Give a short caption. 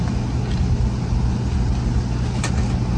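A self-tapping screw being turned by hand into the metal plate of an Airstream door latch, cutting threads in the hole.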